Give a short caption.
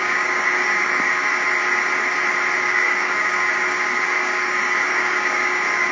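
Steady electrical hum and hiss with several constant tones layered in, unchanging throughout, with no other events.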